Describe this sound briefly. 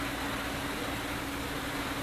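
Steady background hiss with an even low hum, the kind of noise a running fan or air conditioner makes in a small room.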